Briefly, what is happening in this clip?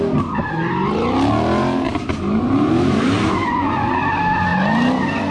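A car doing a smoky burnout, its tyres squealing while the engine revs up and falls back over and over.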